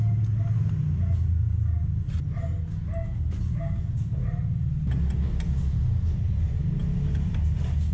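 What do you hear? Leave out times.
Scattered clicks and clinks of metal engine parts being handled as a Yamaha Exciter 150's clutch-side crankcase cover is fitted.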